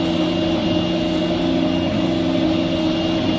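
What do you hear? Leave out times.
FDM 3D printer running a print.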